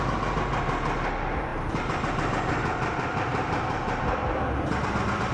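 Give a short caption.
Hydraulic rock breaker on a Hyundai tracked excavator hammering rock, a loud, rapid, continuous clatter of blows over the machine's running engine.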